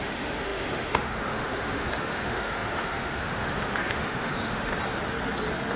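City street ambience: steady traffic noise with a small bird chirping repeatedly, short falling chirps coming a few times a second from about halfway through. A single light click about half a second in.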